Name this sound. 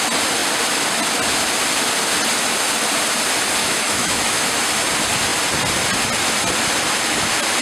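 waterfall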